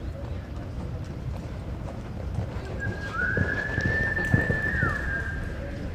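Hoofbeats of a reining horse galloping on arena dirt, a few heavy thumps in the second half. From about halfway through, a long, steady, high human whistle rises in, holds and drops away near the end.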